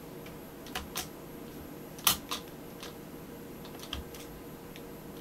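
A handful of faint computer keyboard key clicks, scattered and irregular, the loudest a little over two seconds in, over a faint steady hum.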